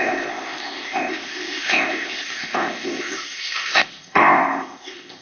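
Spatula stirring and scraping in a wok of sauce, with soft irregular knocks against the pan and one sharper, louder knock about four seconds in.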